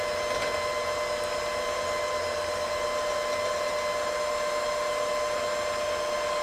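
Electric hand mixer running at a steady speed, its beaters whisking egg yolks in a glass bowl, a steady motor whine with a few held tones. A brief knock near the end.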